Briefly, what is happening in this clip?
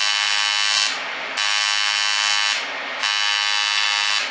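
AC TIG welding arc on aluminum, an Everlast POWERTIG 255EXT run at full amperage on its advanced pulse setting.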